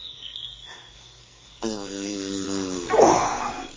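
A long fart begins about two seconds in, holding a steady pitch, then swells louder and falls in pitch near the end.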